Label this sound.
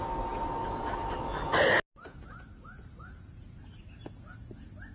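outdoor ambience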